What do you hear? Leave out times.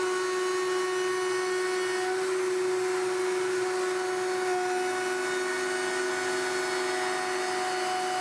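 Table-mounted router spinning a bearing-guided bit while an MDF board is fed past it, cutting a recess along the edge. The motor makes a steady whine with no marked changes in load.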